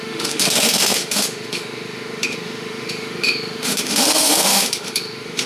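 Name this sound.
impact wrench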